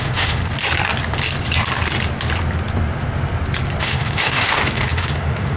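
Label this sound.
pack wrapper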